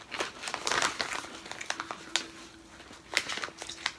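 Foil snack-chip bag crinkling as it is handled, in a series of short rustles and crackles.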